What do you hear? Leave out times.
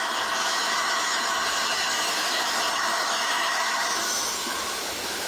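Steam locomotive venting steam.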